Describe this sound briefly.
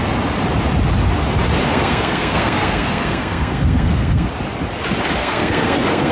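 Rough sea surf: waves breaking over rocks and washing up the shore in a continuous rushing wash, swelling louder as bigger waves break. The sea is running high and agitated at high tide.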